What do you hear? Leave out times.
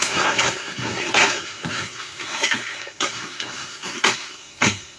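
Irregular rustling with scattered sharp snaps and crackles: plant stalks and dry leaf litter being pulled and handled by hand.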